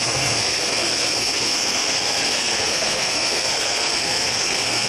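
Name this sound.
steam tunnel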